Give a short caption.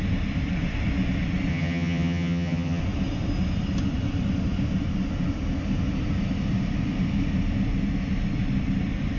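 Embraer Phenom 300E's twin Pratt & Whitney Canada PW535E turbofans at taxi idle, heard from inside the cockpit. A steady rumble runs throughout, with a faint high whine that drifts slightly in pitch.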